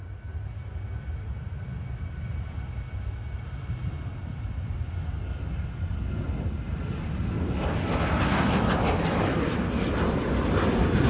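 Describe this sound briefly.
Jet engines of a Rex Boeing 737-800 at takeoff thrust, growing steadily louder as it climbs overhead, with a high whine sliding slowly lower in pitch.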